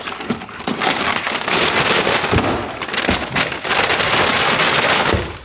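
Plastic mailer bag crinkling and rustling as it is pulled out of a cardboard box and handled, with a few dull knocks.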